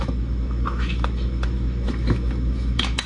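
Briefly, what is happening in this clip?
Sauce bottles and a small glass bowl knocking and clinking on a kitchen countertop while mayonnaise and chili sauce are squeezed and shaken into the bowl, scattered sharp clicks with a few louder handling noises. A steady low hum runs underneath.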